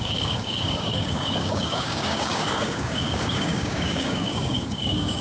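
Wind buffeting the microphone, with a brief louder rush of noise about two seconds in. Over it, a thin high tone pulses on and off about twice a second.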